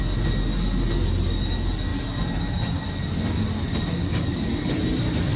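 Steady low rumble with a faint, thin, high steady whine above it.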